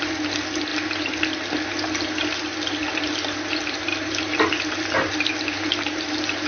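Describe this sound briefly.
Whole tilapia sizzling in a little oil in a non-stick frying pan: a steady crackle of small pops.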